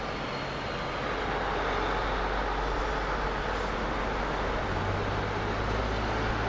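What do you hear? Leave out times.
Road traffic passing: diesel semi-trucks, among them a heavy-haul tractor pulling a loaded multi-axle lowboy trailer, and cars.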